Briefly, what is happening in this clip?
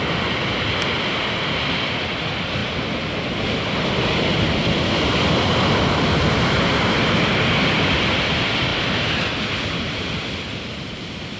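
Sea surf.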